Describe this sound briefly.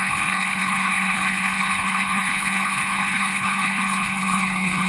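Formula Vee race car's air-cooled 1200 cc Volkswagen flat-four engine, heard from the cockpit, running hard at high revs on track.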